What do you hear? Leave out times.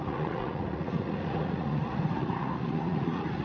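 Large transport helicopter flying low past: a loud, steady rush of rotor and turbine noise.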